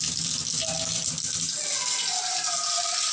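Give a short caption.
Kitchen tap running, water splashing into a stainless steel sink and over a plastic jug being rinsed under it.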